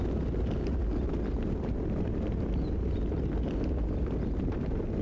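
Thunderstorm ambience: steady rain over a continuous deep rumble of distant thunder, with faint scattered drops ticking above it.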